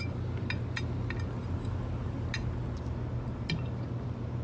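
Metal cutlery clinking against plates and a glass at a meal: about half a dozen short, sharp clinks, spread unevenly, the loudest about halfway through, over a steady low background hum.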